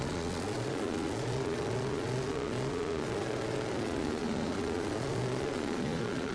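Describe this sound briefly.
Mercedes diesel engine, newly fitted with a Holset HX35 turbocharger, running and being revved by hand from the engine bay.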